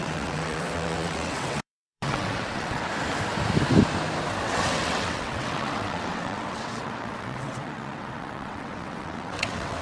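Ferrari 599 GTO's 6.0-litre V12 idling with a low, steady note over street noise. The sound cuts out completely for a moment about one and a half seconds in, and there is a short loud burst about three and a half seconds in.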